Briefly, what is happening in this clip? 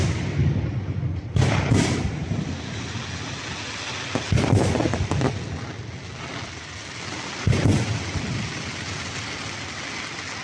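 Aerial firework shells bursting in an irregular run of sharp bangs, each with a short echoing tail.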